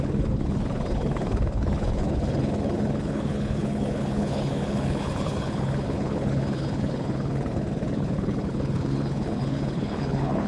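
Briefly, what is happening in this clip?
Aérospatiale AS355F2 Ecureuil 2 twin-turbine helicopter running close by as it hovers low and lifts off.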